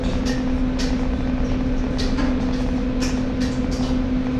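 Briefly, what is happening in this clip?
Steady machine hum in a kitchen, with scattered light clicks and clinks of cooking utensils.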